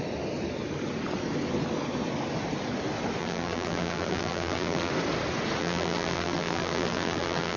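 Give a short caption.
A partly frozen mountain stream rushing over rocks between shelves of ice, making a steady rush of water.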